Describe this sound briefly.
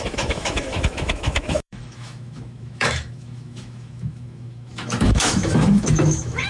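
A cat making rapid clicking, smacking mouth sounds. After a cut comes a single click and a few knocks.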